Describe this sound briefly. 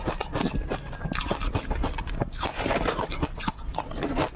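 Close-up crunching and chewing of a crumbly food, with a metal spoon scraping and scooping through it in the bowl: a dense, continuous run of small crunches and scrapes.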